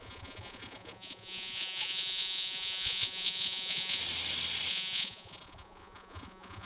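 Compressed-air blow gun blasting air through a windshield-washer hose to clear it of mineral scale: a short puff about a second in, then a loud, steady hiss for nearly four seconds that cuts off suddenly.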